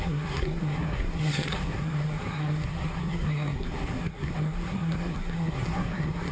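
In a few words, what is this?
jet ski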